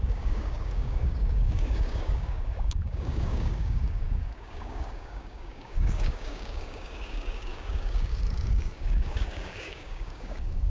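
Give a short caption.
Wind buffeting the microphone in gusts over small waves lapping against a rocky lake shore.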